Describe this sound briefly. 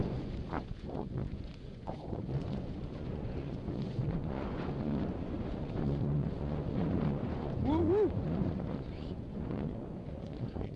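Skis running and turning through deep powder snow, with a steady rush of wind over the helmet-mounted microphone.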